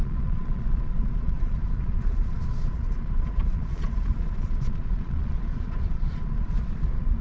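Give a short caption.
Car driving on a wet road in the rain, heard from inside the cabin: a steady low rumble of engine and tyres with a faint steady high whine.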